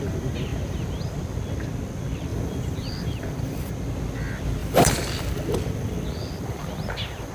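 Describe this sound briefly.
A fairway wood striking a golf ball.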